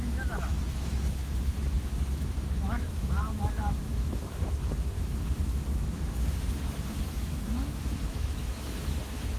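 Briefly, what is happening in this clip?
Van engine and road noise heard from inside the cab while driving through rain on a wet road: a steady low rumble under a constant hiss from tyres and rain.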